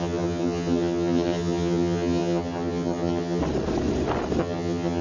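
Loud, steady drone of a transport aircraft's engines heard inside the cabin, with a rushing wind-like noise.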